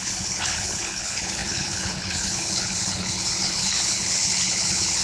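Steak frying in a skillet of bubbling butter and white-wine sauce: a steady, loud sizzle, over a steady low machine hum.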